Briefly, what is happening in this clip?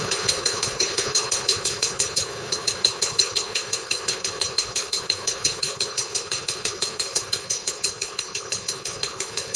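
Hammer tapping an RLS12 ball bearing down into the Lister D's heated crankshaft bearing housing.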